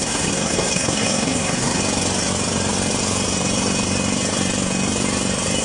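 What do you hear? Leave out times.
Down-the-hole air hammer of a truck-mounted water well drilling rig running on compressed air: steady rapid hammering with a rush of air blowing rock dust out of the borehole.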